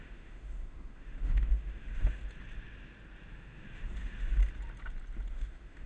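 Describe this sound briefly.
Canyon Torque FRX freeride mountain bike running fast down a dirt forest trail.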